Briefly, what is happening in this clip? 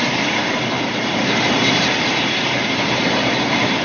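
Steam locomotive LMS Stanier Jubilee 5XP 45596 Bahamas on the turntable, giving a steady hiss with a low rumble underneath.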